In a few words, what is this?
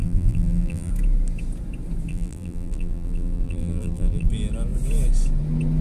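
truck engine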